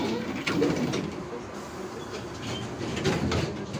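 Trolleybus driving, heard from inside the cabin: a steady running noise with irregular knocks and rattles from the body and fittings.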